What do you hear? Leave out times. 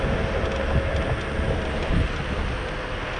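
Steady rumble of riding a Xiaomi Mi Pro 2 electric scooter along a street: wind buffeting the microphone and tyre-on-road noise, with a faint steady whine underneath.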